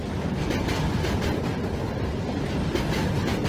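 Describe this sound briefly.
Freight wagons rolling past, their wheels clattering over rail joints.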